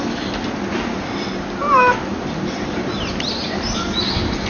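A domestic cat meows once, a short bending call about one and a half seconds in. Faint high chirps follow in the later part.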